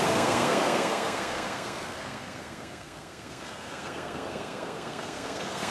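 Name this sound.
surf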